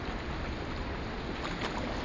頭城鎮大里里, Yilan County - seashores
The sound of the sea seashores, Sound of the waves, Very hot weather
Sony PCM D50+ Soundman OKM II
Toucheng Township, Yilan County, Taiwan, 21 July